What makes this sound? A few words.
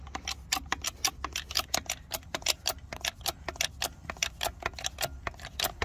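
bottle jack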